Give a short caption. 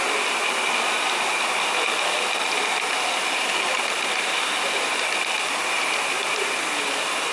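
Model train running along the track: a steady motor and gear whir mixed with wheel-on-rail rolling noise, with a few light clicks along the way.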